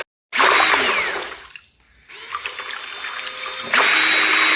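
A drill spins an impeller on a shaft in a bucket of water, whirring and churning the water. The sound comes in short runs broken by brief silences, with the pitch falling away once, and is louder and steady near the end.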